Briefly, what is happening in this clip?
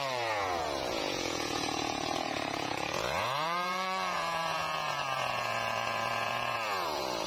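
Stihl MS 381 two-stroke chainsaw engine blipped several times at low revs.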